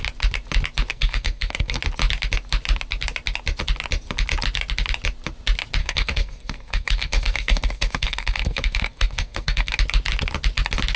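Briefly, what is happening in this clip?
Continuous fast typing on a GAS67 mechanical keyboard modded for a poppy, clacky sound, with Akko CS White linear switches, doubleshot ABS keycaps, PE foam and a tape mod. It makes a dense run of sharp keystroke clacks with a few brief pauses.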